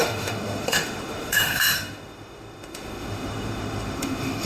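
Metal clinks and taps as a small baking powder tin is prised open with a metal spoon, the loudest a ringing clatter about one and a half seconds in. After that, only soft scrapes and ticks as the spoon works in the open tin.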